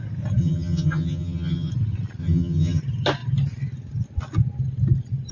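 A few sharp clicks and clinks as small glass medicine vials and their packaging are handled, three or four times, over a low uneven rumble.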